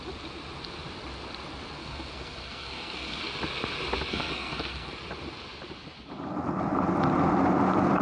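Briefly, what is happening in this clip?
Rushing noise of city traffic on a wet street with wind on the microphone, recorded from a moving bicycle.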